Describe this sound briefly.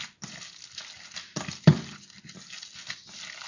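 Gloved hands kneading a wet meatball mixture of minced meat and grated potato in a stainless steel bowl: soft, irregular squelching and squishing.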